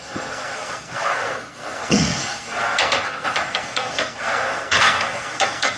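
Hard, rhythmic breathing through a set of Smith machine incline bench presses, with sharp clicks and clanks from the loaded bar and its plates, coming in clusters in the second half, and one dull thump.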